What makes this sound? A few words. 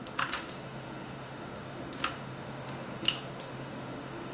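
computer mouse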